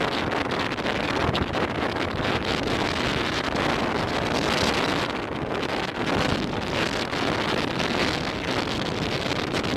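Loud, steady wind noise from the car window buffeting the microphone of a phone filming from a moving car, drowning out everything else.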